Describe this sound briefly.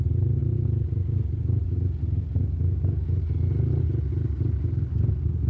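A large truck diesel engine running with a low rumble, its level rising and falling.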